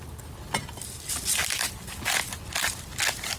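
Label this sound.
spice shaker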